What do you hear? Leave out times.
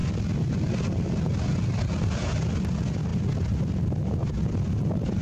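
Wind buffeting the microphone in a steady low rumble, over the wash of breaking ocean surf.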